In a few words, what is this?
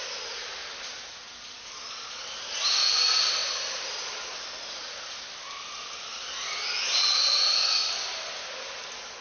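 RC car motor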